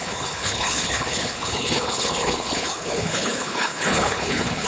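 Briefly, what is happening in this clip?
Sewing machine running continuously as it stitches a satin-fill leaf in hand-guided machine embroidery, the needle going up and down rapidly.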